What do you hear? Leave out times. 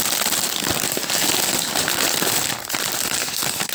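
Plastic snack packets crinkling and rustling as hands pull them open and handle them.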